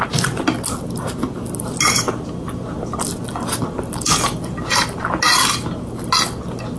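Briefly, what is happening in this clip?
A person chewing pad thai noodles with small wet mouth clicks, and a fork now and then tapping and scraping on a plate.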